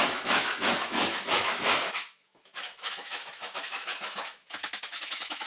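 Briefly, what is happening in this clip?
Metal putty knife scraping rapidly back and forth over a drywall edge, knocking loose material off before taping.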